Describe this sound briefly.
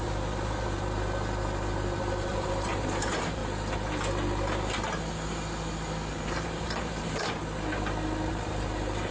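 JCB 3DX backhoe loader's diesel engine running steadily while the backhoe arm digs.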